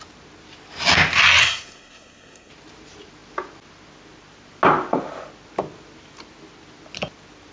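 A serrated kitchen knife cuts through a lemon and knocks onto a wooden cutting board about half a second in: a sharp knock, then a short rasp of the blade. A few lighter knocks and taps follow later.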